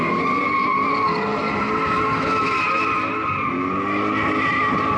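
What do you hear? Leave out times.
BMW cars drifting in circles: tyres squealing in a wavering high whine while the engines rev up and down at high revs, the wheels spinning hard enough to pour out tyre smoke.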